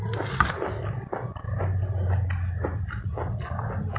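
Close-up mouth sounds of a person chewing a mouthful of rice and chicken: a run of short wet smacks and clicks, over a low hum that comes and goes.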